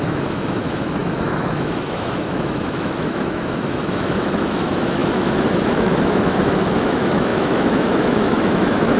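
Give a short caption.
Rushing wind noise and electric-motor propeller noise picked up by the onboard keychain camera's microphone on an EasyStar 2 foam RC plane in flight.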